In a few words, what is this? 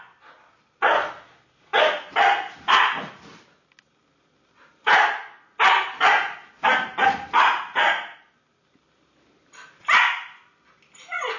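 dog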